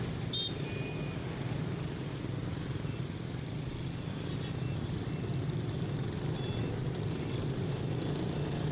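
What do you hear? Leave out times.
Street traffic ambience.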